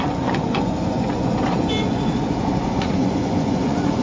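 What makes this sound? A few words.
diesel engine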